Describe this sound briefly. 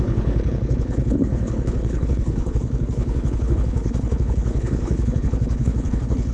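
Enduro dirt bike engine revving up and down as it rides the trail.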